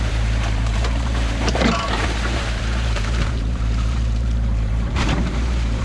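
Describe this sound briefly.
New Holland excavator's diesel engine running steadily while its bucket works in a stream at a breached beaver dam, with water rushing and splashing through the gap. A few short knocks from the bucket and its linkage come through.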